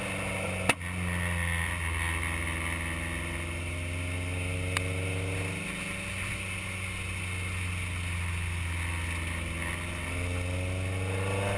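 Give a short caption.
Honda B16A four-cylinder VTEC engine heard right beside its side-exit custom exhaust (4-1 header, test pipe, resonator and SLP Loudmouth muffler) while the CRX drives. The note holds steady.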